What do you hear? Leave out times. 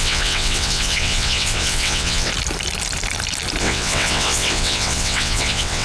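Tempura deep-frying in a pot of hot oil. There are a few short spells of sizzling.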